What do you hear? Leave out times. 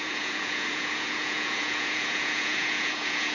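JBC hot air rework station blowing hot air through its nozzle onto a phone board to melt an SMD component's solder.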